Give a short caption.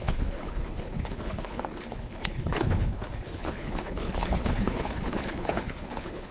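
Mountain bike rattling and knocking over a rough dirt trail, with wind rumbling on the microphone.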